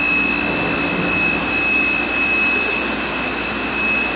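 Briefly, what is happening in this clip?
An automated beam drilling and sawing line with a robot unloader running its cycle: a steady mechanical whine with a low hum and several high constant tones.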